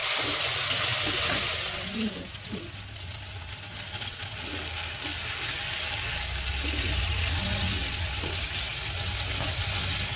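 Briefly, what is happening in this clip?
Marinated chicken pieces sizzling in a hinged double-sided grill pan.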